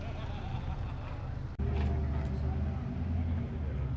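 Low, steady engine rumble, as of a car idling, under background chatter of people. The sound breaks off for an instant just under two seconds in and comes back with the rumble louder.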